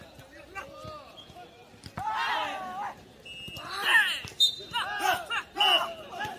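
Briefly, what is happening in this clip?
A jokgu rally: the ball is struck by feet and bounces on the turf with short thuds, while players shout to each other.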